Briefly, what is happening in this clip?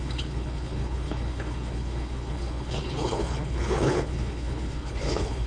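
A metal spoon clinks lightly against a ceramic bowl as kimchi stew is scooped.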